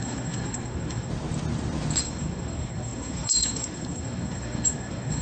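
Light metallic jingling and clinking from a puppy's collar tags as it play-wrestles with a cat, with one louder sharp clink a little under three and a half seconds in, over steady low background noise.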